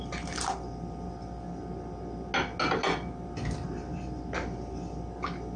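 A ceramic dish clinking and knocking against a steel cooking pot as dried plums and tamarind are tipped into the water. There is one knock about half a second in, a quick cluster of the loudest knocks at about two and a half to three seconds, and a few lighter clinks after.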